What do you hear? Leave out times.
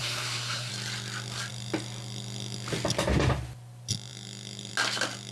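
Cables and connectors being handled and fitted.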